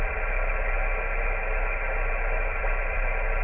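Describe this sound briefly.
Mobile HF ham radio receiver hissing steadily with static from its speaker as it is tuned, with no station coming through: the band is dead.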